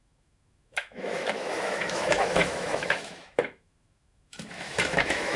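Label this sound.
office chair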